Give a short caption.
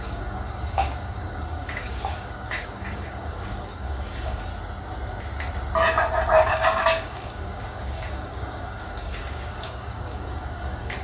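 Ghee melting in a hot nonstick frying pan: faint sizzling with many small scattered crackles and clicks over a low steady hum.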